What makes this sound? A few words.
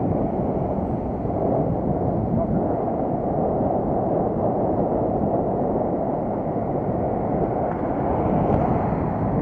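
wind noise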